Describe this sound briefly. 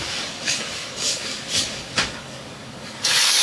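Curtains being drawn along their rail: two rushing swishes.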